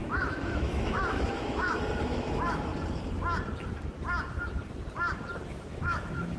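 A crow cawing about eight times in a steady series, one short call a little under every second.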